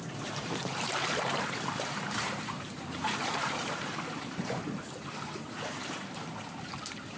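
Water splashing and lapping in uneven bursts, loudest about a second in, over a steady low rumble.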